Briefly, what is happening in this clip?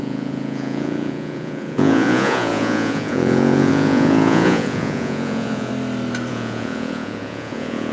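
Yamaha Ténéré 700's parallel-twin engine running under way at low, steady revs.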